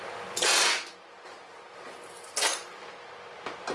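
A 2X pneumatic rivet gun fires one loud burst of about half a second, driving a rivet into the aluminum vertical stabilizer skin, then a second, shorter burst about two seconds later. Near the end come a few light metallic clicks as the gun is handled and set down.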